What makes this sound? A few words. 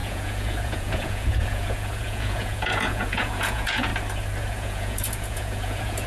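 hand tools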